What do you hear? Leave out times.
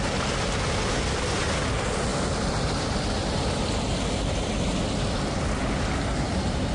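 Steady rushing of water flowing along the stone channel beside a canal lock.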